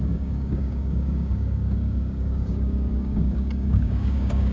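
An off-road SUV's engine running steadily under load through deep mud, heard from inside the cabin as a loud low rumble. A few sharp taps of flung mud hit the windscreen, one near the start and two more late on.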